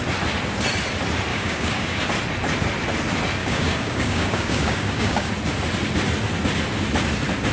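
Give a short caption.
Freight train wagons, covered hoppers and a boxcar, rolling past. The wheels clack over the rail joints in a steady, continuous rhythm of clatter.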